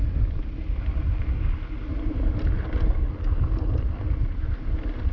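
Wind buffeting the microphone of a helmet or bike-mounted action camera on a moving mountain bike, with the rumble of tyres over a rough, rocky trail and a few short knocks from the bike.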